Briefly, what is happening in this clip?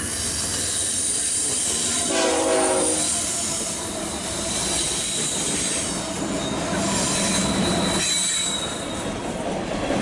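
Empty CSX coal train passing close by, its steel hopper cars rolling with a steady rumble and clatter of wheels over the rails.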